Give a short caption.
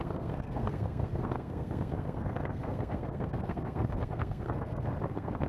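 Heavy wind buffeting on a helmet-mounted microphone while riding a SYM Maxsym TL 508 maxi-scooter at speed, with the scooter's parallel-twin engine running steadily underneath.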